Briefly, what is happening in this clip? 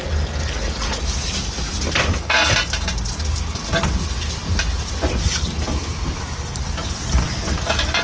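Goat eating at a milk stand close to the microphone.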